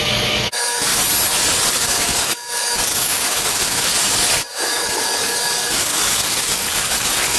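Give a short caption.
Table saw running and ripping a board to width.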